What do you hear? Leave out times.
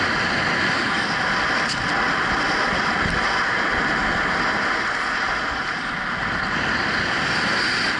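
Steady rush of wind over an action camera's microphone while skiing downhill at speed, mixed with skis sliding on packed snow.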